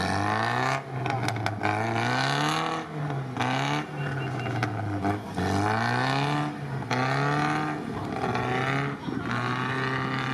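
UAZ off-roader's engine revving up and dropping back over and over as it churns stuck in deep mud, held high and steady near the end. The driver is working the clutch so hard that it is burning, by the smell.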